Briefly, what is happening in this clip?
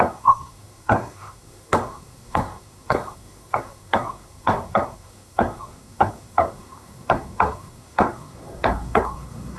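A pen striking a writing board again and again as lines and letters are drawn.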